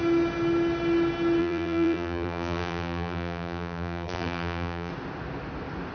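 Berlin U-Bahn train's door-closing warning: a pulsing high beep, about five pulses over two and a half seconds, then a single thud about four seconds in as the sliding doors shut.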